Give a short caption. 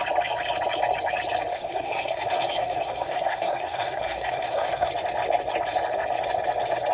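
Espresso machine steam wand steaming milk in a ceramic pitcher.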